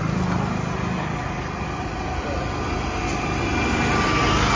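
Diesel engine of a construction machine running steadily, growing louder toward the end.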